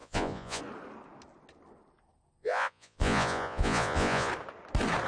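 Revolver gunfire: a shot about a third of a second in and a second just after, each trailing into a long echoing decay. Near the middle comes a man's short cry, then four more shots in under two seconds.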